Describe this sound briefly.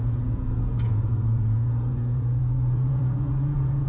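MINI GP3 car's engine running under way, its low drone rising and falling in pitch as speed changes.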